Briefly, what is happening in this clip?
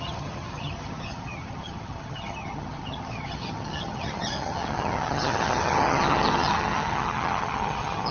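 Nanday parakeets (black-hooded parakeets) chattering in harsh squawks.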